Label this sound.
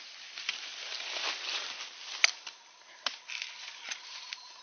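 chopping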